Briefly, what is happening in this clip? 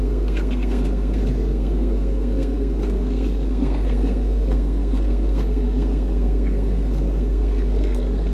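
A knife cutting through a slab of set marshmallow in a paper-lined tray, giving a few faint soft squishes and light taps, over a steady low background hum.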